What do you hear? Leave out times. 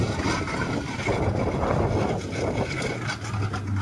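Rally car's engine running at high revs as the car slides with its wheels spinning, under heavy wind noise on the microphone.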